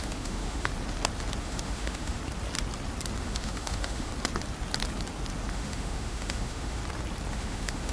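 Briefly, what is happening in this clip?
Steady rain: an even hiss with many scattered sharp drop clicks.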